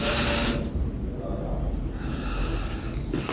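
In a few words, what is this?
breathing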